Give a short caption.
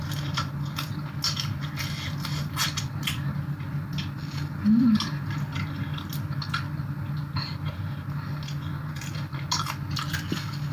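Close-up chewing and mouth sounds of someone eating papaya salad, with scattered small crunches and clicks over a steady low hum.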